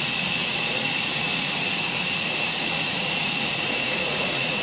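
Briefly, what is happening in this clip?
Band sawmill cutting through a walnut log: the blade and motor run at a steady high whine over a loud, even hiss of cutting.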